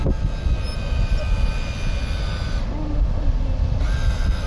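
Flytec HQ2011 RC boat's small electric motor whining steadily, cutting out about three seconds in and starting again about a second later. Low wind noise on the microphone underneath, and a single thump just after the start.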